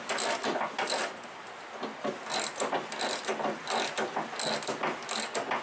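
Hand socket ratchet clicking as a bolt is turned on a snowmobile's steering linkage. There is a short run of clicks, a brief pause, then steady back-and-forth strokes at about three to four clicks a second.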